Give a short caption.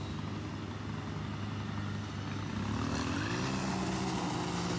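Small gas engines of a string trimmer and a lawn mower running.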